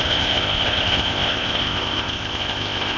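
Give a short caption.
1929 Ford Model A four-cylinder flathead engine idling, heard close up in the engine bay.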